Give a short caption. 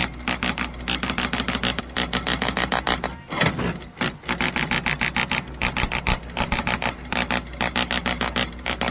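Dot matrix printer printing: a fast, even rasp of print-head pin strikes that runs on steadily, broken by a few short pauses.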